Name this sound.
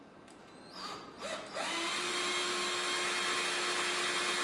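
drill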